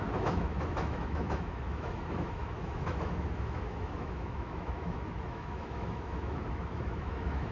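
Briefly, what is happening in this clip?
Running sound of a Tobu 10000-series commuter train heard from inside the car: a steady rumble of wheels on rail.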